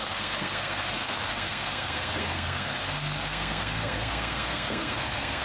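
Beef and shredded vegetables sizzling steadily in a hot wok, with soy sauce just poured in hissing on the hot pan.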